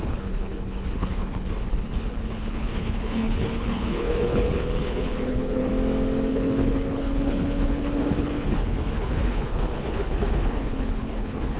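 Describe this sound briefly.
Porsche 911 flat-six engine heard from inside the cabin at speed, its pitch rising and falling in long slow sweeps as the car accelerates and slows, over a loud low rumble of tyres and wind.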